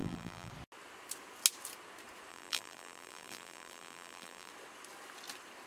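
Gusty low rumble of wind on the microphone that cuts off abruptly about half a second in. It gives way to a quiet, steady outdoor background with a few sharp clicks.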